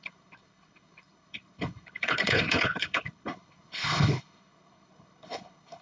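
Kittens playing among toys and a carpeted cat tower: a quick flurry of clicks and rattles about two seconds in, then a short muffled thump with a rustle about a second later.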